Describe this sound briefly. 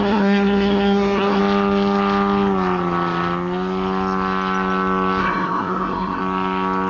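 Model tow plane's engine and propeller running at high power during an RC glider aerotow.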